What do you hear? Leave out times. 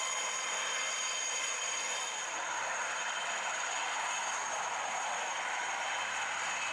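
Romanian Air Force IAR 330 Puma helicopter's twin turboshaft engines whining, with steady high-pitched tones over a constant loud rush of rotor and engine noise.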